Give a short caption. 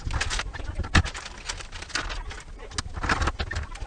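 Plastic keycaps being pressed onto the stems of Gateron Yellow switches on a mechanical keyboard: a run of irregular clicks and knocks, with the rustle of the plastic keycap bags.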